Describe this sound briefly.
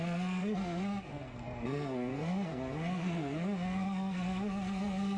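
2003 Yamaha YZ125's two-stroke single-cylinder engine being ridden hard, its pitch swooping up and down again and again as the throttle is opened and closed, with short stretches held at high revs.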